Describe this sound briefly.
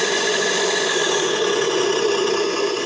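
Radio-controlled tractor's motor and drivetrain running steadily as it plows snow, a mechanical drone with a faint whine that shifts in pitch.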